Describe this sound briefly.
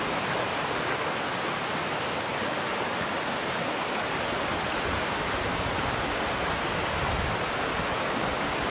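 Steady rushing of a mountain stream flowing over rocks, an even hiss at a constant level.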